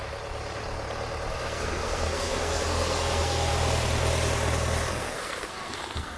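A van driving past on a sand track: engine hum and tyre noise grow louder as it approaches, peak about three and a half seconds in, then drop away quickly as it passes.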